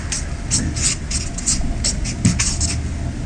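Felt marker writing on a paper flip-chart pad: a run of short, faint strokes.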